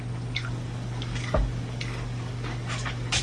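Person chewing fried chicken, with scattered short crackles and a soft low thump just under one and a half seconds in, over a steady low hum.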